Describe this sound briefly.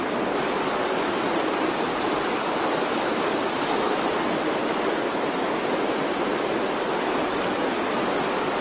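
River water rushing steadily over rocks.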